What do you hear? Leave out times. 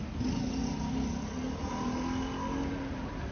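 A motor vehicle engine running with a steady low rumble.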